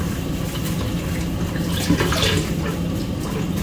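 Hot water running from a tap, a steady faint hiss with a low steady hum beneath it.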